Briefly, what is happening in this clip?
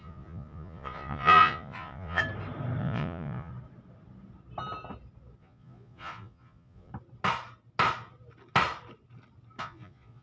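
Sharp taps and clicks of work on the plastic cylinder head cover of a Toyota 2KD diesel while its injector tube seals are fitted.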